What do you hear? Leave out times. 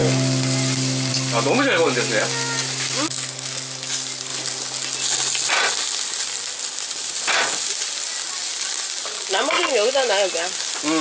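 Pork ribs sizzling on a wire grill over charcoal, a steady hiss, with tongs clicking against the grate a few times.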